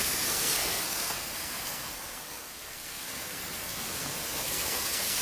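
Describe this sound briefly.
Sea waves washing in.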